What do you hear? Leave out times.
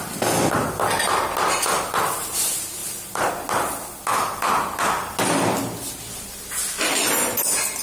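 Quick runs of sharp taps and knocks with short pauses between them: a shoemaker hammering while lasting a leather shoe upper over a plastic shoe last.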